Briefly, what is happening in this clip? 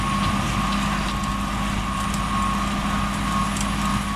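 Diesel engines of a Case IH tractor pulling a sugar beet harvester and of the beet truck beside it, running steadily under load while beets are loaded: a steady drone with a thin high tone over it.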